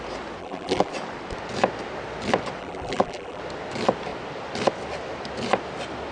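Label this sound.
knife chopping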